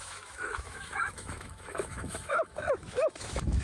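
About three short, high yelping calls in quick succession in the second half, over rustling and handling noise as the camera moves through the field.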